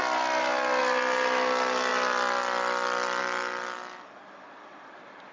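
Radio-controlled warbird model plane's engine and propeller flying past, a steady droning note sliding slowly down in pitch, then dropping away sharply about three and a half seconds in.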